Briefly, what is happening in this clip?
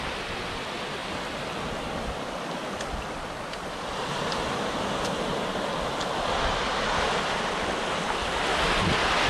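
Small waves breaking and washing up a shallow sandy beach.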